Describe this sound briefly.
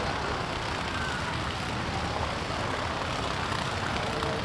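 Steady street traffic noise: an electric tram rolling past together with a van and cars driving by.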